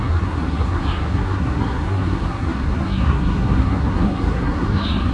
An der Durchfahrtsstraße N17 an einem leicht windigem Sommertag. Die Geräusche vorbeifahrender Fahrzeuge unterbrechen die Stille des Ortes in der neben Vogelstimmen immer wieder das Gluckern von Hühnern zu hören ist.
At the through street N17 during a mild windy summer day. The silence of the village with the sounds of birds and chicken interrupted by the sounds of passing by traffic.
7 August, 13:50